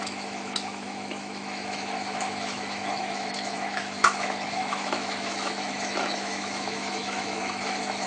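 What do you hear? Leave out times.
Samsung WF8804RPA front-loading washing machine's drain pump running at a steady pitch with water rushing through it, emptying the drum ahead of the inter spin, with a few light clicks.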